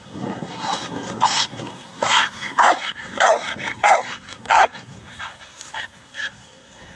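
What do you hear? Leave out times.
Staffordshire Bull Terrier barking in quick flurries of short, sharp barks while playing with a ball.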